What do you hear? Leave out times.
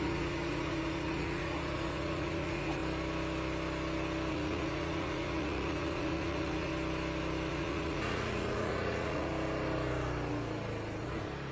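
A 13-horsepower high-pressure drain jetter's engine runs steadily under load, driving water through the hose and turbo drill nozzle into a blocked drain line.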